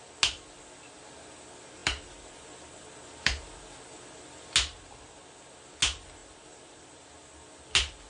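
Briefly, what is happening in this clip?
Pressure flaking a knapped stone blade with a hand-held pressure flaker.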